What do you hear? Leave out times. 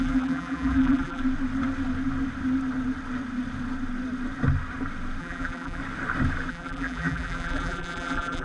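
Pogo 30 sailing yacht under way: a steady engine drone with water and wind noise, and a few short low thumps.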